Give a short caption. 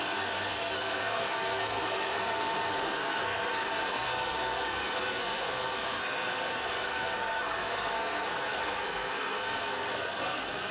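LL-A320 robotic vacuum cleaner running as it drives across a tiled floor: a steady motor whir with several steady whining tones over an even hiss.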